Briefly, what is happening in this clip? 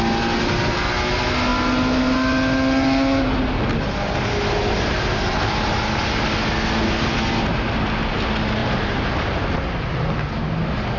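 Race car engine running hard on track. Its pitch holds steady.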